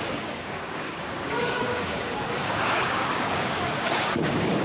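Ice hockey game noise in a rink: a steady hiss of skates on the ice and spectators' voices, with a brief loud sound about four seconds in.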